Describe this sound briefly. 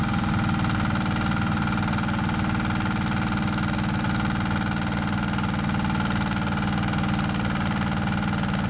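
Single-cylinder diesel engine of a Yanmar walking tractor running steadily under load while its rotary tiller churns dry soil.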